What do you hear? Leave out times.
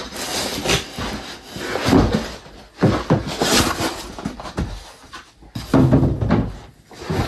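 A large cardboard box being handled and opened: irregular scrapes, rustles and knocks of cardboard flaps and sides being moved.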